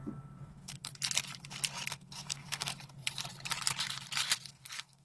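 A folded colored-paper origami magic cube rustling and crinkling as it is flexed open and turned over in the hands, a quick irregular run of small paper crackles starting about half a second in.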